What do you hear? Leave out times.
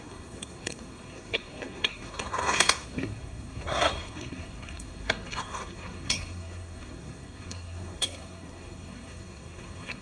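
Metal spoon and fork clinking and scraping against a ceramic plate while scooping up fried rice, with chewing in between. The clinks come singly and sparsely.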